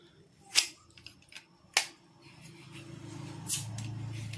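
Handling clicks from an Innova multi-pump air rifle's wooden pump arm: two sharp clicks, then a low rumbling noise that swells from about two and a half seconds in as the arm is swung open from the barrel.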